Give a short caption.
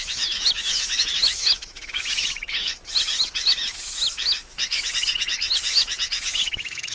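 Dense chorus of many songbirds of mixed species chirping, twittering and trilling all at once in a busy, overlapping din of high calls: a bird-lure (pikat) recording made to draw wild birds in.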